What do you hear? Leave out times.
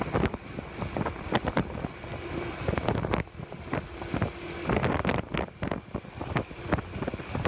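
Heavy wind buffeting the microphone of a moving scooter, gusting unevenly throughout, with a faint steady hum from the scooter underneath.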